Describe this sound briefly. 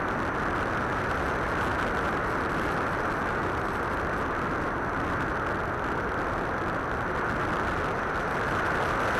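Steady rush of wind and motor noise picked up by the onboard camera of an FPV model aircraft in flight.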